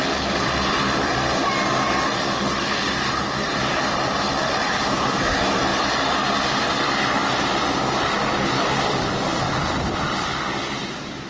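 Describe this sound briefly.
Boeing 777-200LR's GE90 turbofan engines at takeoff thrust as the airliner accelerates down the runway, lifts off and climbs away.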